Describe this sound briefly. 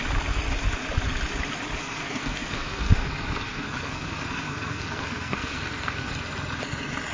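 A shallow stream trickling steadily over rocks.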